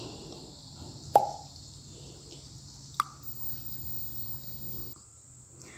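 A steady high insect chorus, crickets or similar, in a sunny garden, broken by two sharp clicks about a second and a half and three seconds in, the first with a brief ringing note. The background cuts off suddenly about five seconds in.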